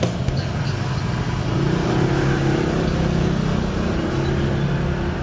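Boat diesel engines running with a steady low drone that grows stronger about one and a half seconds in.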